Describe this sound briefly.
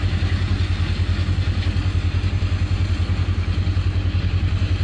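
Tractor engine running steadily under load while pulling a haybine mower-conditioner through standing hay, with the haybine's mechanism adding a steady clatter.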